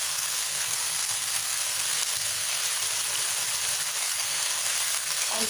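Shredded chicken in chili paste frying in hot oil in a wok, a steady sizzle.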